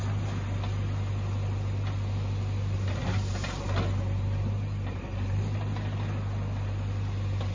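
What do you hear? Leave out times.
JCB 3DX backhoe loader's diesel engine running steadily as the backhoe bucket works gravel, with short clattering knocks of stone and bucket at intervals.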